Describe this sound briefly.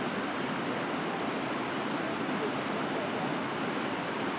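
Steady rush of water from a low waterfall spilling over rock ledges into a pool.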